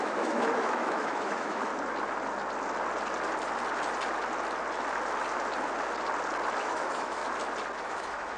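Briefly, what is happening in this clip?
Thunderstorm with heavy rain.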